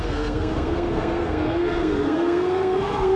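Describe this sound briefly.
Micro sprint race cars' high-revving motorcycle engines running flat out. The engine note holds high and steady.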